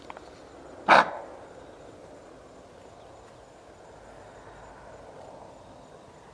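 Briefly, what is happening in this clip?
Bushbuck alarm barks.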